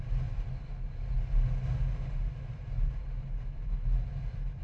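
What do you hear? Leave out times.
Motorcycle riding along at a steady cruise, heard from a camera on the bike: a low engine rumble mixed with wind buffeting the microphone, the level rising and falling unevenly.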